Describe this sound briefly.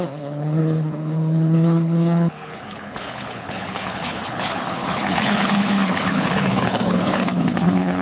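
Subaru Legacy rally car engine at full throttle, its pitch climbing and dropping at each gear change, with a deep dip and climb again as it slows for a bend. Heard over several passes that break off abruptly.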